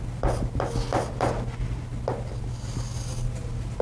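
Chalk striking and drawing on a chalkboard: a quick run of short, sharp strokes in the first second and a half, then one more a little after two seconds, over a steady low room hum.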